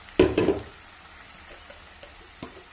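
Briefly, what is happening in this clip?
Marinated chicken legs tipped from a steel bowl into a pot of hot fried onions.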